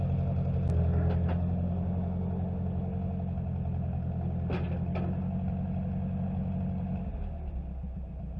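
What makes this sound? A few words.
engine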